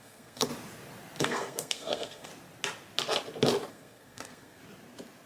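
Oracle cards being handled: several light clicks and short rustles of card stock as a card is set down on the deck.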